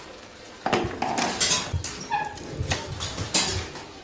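Thin strips of split cane (rattan) clicking, scraping and rustling against each other as they are handled. There is a string of sharp clatters starting about a second in.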